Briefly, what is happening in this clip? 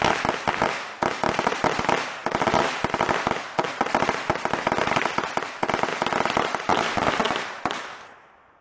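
A long string of firecrackers going off in a dense, continuous run of sharp cracks.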